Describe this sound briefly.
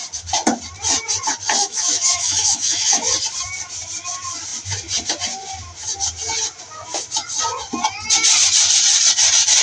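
Soapy sponge scrubbing a plastic jug by hand: rubbing strokes that swell and fade in stretches.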